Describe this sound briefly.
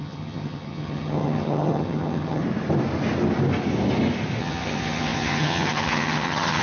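Thunder rumbling again and again over steady rain.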